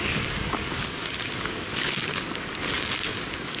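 Footsteps through dry dead bracken: quiet, irregular crunching and rustling, a little louder about two seconds in.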